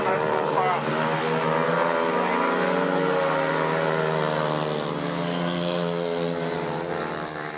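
Speedway motorcycle's single-cylinder 500 cc methanol-fuelled engine running hard through a bend on the shale track, a loud steady note that sinks slightly in pitch as the bike pulls away.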